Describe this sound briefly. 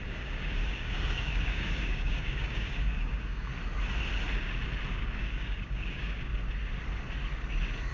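Vespa 250 GTS scooter's single-cylinder four-stroke engine pulling away and running on the road.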